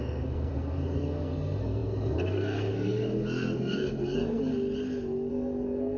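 Diesel pickup truck launching down a drag strip: its low engine note climbs in pitch as it pulls away, then drops away about two seconds in as the truck gets far down the track. Over it, a run of about five short high-pitched calls follows at roughly two a second.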